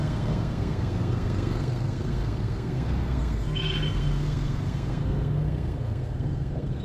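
Street traffic passing close by: cars and motorcycles running along the road in a steady engine-and-tyre rumble, with a brief high chirp about three and a half seconds in.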